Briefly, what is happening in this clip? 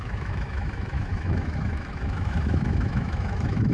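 Kubota tractor's diesel engine running at a steady idle-to-working speed, swelling louder for a moment several times.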